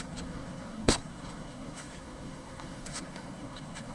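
Handling noise: a single sharp click about a second in, with a few lighter clicks and faint rubbing around it.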